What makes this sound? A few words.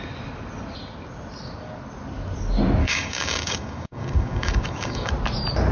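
birds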